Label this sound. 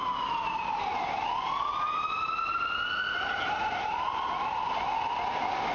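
ambulance siren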